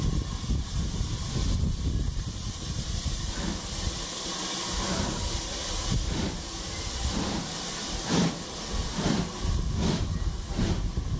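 Steam tank locomotive pulling hard as it moves its train off: steady steam hissing, with exhaust chuffs that become distinct about halfway through and settle to about two a second.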